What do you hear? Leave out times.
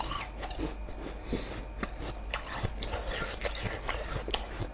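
Slushy ice frozen in a water bottle being bitten and chewed: repeated crisp crunches and crackling as chunks of ice break between the teeth.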